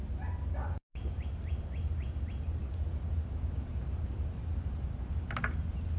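A dog barks once, briefly, about five and a half seconds in, over a steady low hum. Earlier comes a quick run of five short high chirps, about three a second.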